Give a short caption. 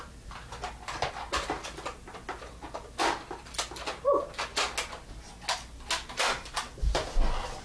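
Irregular sharp clicks and knocks, a dozen or more at uneven intervals, some louder than others.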